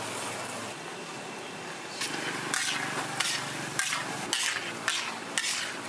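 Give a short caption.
Food sizzling in hot oil with a steady hiss, while metal utensils and pans clink and scrape.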